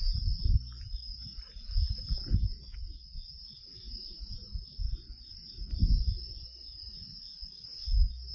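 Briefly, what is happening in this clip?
A night insect chorus.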